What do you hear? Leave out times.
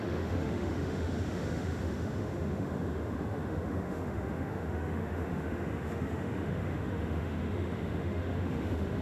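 Steady low rumble of beach wind on the microphone mixed with surf.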